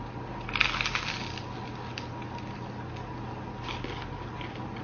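Crunch of teeth biting into a slice of toast topped with avocado and sardines, about a second in, followed by a few faint chewing clicks.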